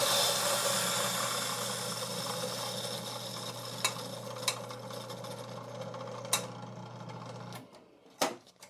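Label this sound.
coffee grinder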